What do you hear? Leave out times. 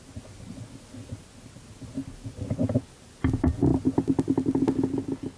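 Small stainless-steel pocket adjustable wrench being worked by hand: light taps and scrapes.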